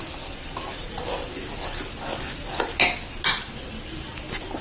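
A metal fork stirring gram flour and curd in a glass bowl: soft, quiet scraping, with two sharp clinks of the fork against the bowl about three seconds in.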